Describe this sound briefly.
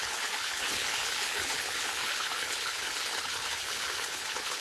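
Turkey wing pieces frying in hot oil in a nonstick pot.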